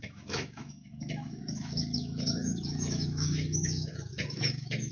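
Birds chirping repeatedly in short high calls, over a low steady hum that comes in about a second in.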